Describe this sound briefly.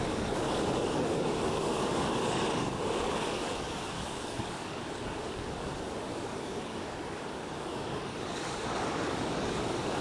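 Ocean surf breaking and washing up the beach, a steady rushing that swells and eases slowly.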